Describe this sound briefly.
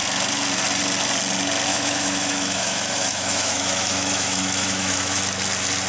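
Toro walk-behind gas lawn mower running on its own, circling on a tether around a post and cutting through grass and fallen leaves.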